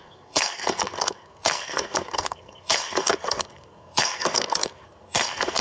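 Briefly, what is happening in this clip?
Derya TM22 LA-18 lever-action .22 LR carbine firing.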